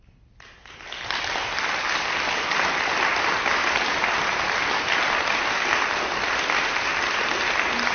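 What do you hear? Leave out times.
Audience applauding.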